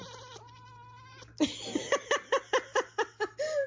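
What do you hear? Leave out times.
Seal-point cat chattering: a few scattered chirps.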